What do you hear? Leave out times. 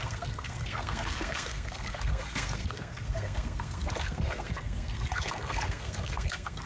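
People wading through shallow water, with irregular splashing steps over a steady low rumble.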